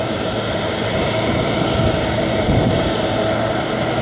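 Boeing 777's twin turbofan engines running at low thrust as it taxis: a steady jet whine over a low rumble.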